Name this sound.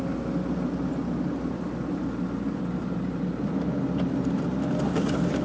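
excavator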